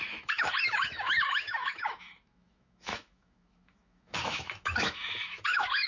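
Small long-haired dog giving rapid, high-pitched, quavering growl-yaps in two bouts, with a few short sharp bursts between them.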